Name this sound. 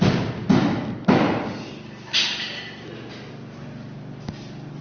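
thuds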